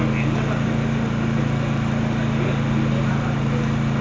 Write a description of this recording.
saturday night emergency repair of a power line, the city, the country & me: july 7, 2012